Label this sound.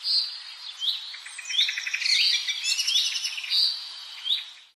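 bird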